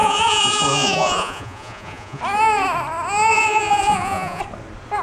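Infant crying in two long wails with a short pause between, just after baptismal water has been poured over her head.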